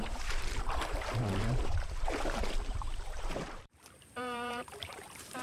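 Legs wading through a shallow stream, splashing with each stride, cut off suddenly about three and a half seconds in. Then two short steady electric buzzes of one pitch as the fish-stunning rods are switched on in the water.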